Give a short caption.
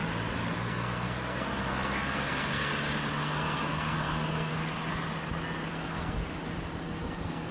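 A passing vehicle.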